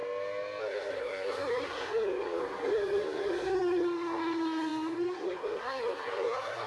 Thunderbolt in Fast Wail
Recorded May 23rd 2022 at noon for the 70 year anniversary of the first siren test in Sedgwick County, Kansas. (April 22, 1952)
50-65 feet from the siren.
This thunderbolt was installed in 1952 and remained until sometime between 2012 and 2015 when the siren head was replaced with a newer bolt. The original controls and blower remain, however.
dual-tone-thunderbolt, federal-signal-siren, thunderbolt, Thunderbolt-1000T, thunderbolt-attack, thunderbolt-fast-wail, tornado-siren, tornado-warning-siren, wichita-kansas, wichita-kansas-tornado-siren